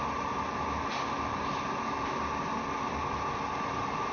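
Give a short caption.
Electric stirring machine running at a steady speed, its motor humming evenly while the liquid churns in a vortex, with a few faint ticks.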